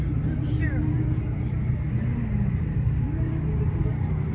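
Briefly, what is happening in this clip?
A steady low engine hum, with faint voices in the background.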